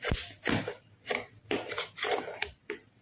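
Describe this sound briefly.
Small metal tweezer tips clicking and tapping against an LED bulb driver circuit board.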